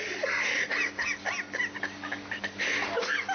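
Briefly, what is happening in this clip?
People laughing and snickering in bursts, with scattered sharp clicks and knocks.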